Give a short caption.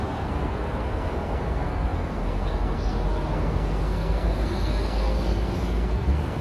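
Road traffic on a busy multi-lane city avenue.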